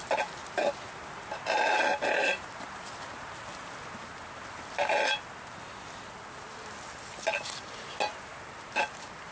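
Steel knife and fork cutting a pot roast in a cast iron pan: a series of short scrapes and clicks of the blade and fork against the iron, spaced a second or more apart.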